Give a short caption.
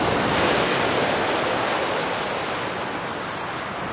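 Ocean surf.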